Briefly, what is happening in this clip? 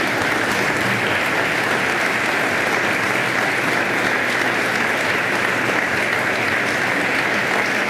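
Steady applause from a large group of people clapping together, a standing ovation.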